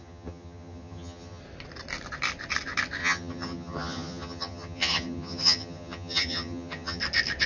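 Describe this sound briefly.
Abrader stone scraping along the edge of a flint biface, grinding the striking platforms.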